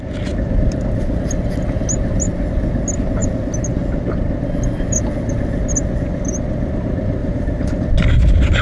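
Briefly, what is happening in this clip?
Small fishing boat's outboard motor idling steadily.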